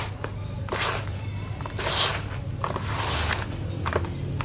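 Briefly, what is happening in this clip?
Hands crumbling and stirring dry, powdery red dirt in a tub.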